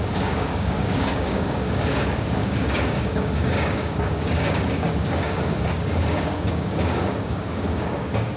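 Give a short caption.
Escalator running.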